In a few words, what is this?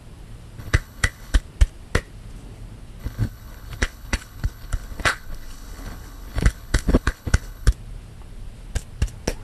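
finger snap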